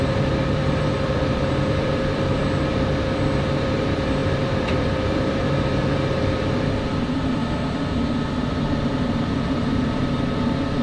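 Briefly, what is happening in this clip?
A resin wash machine runs with a steady hum.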